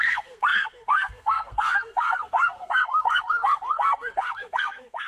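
An animal calling over and over: short high calls, each rising and falling in pitch, about four a second, getting a little quicker toward the end before stopping.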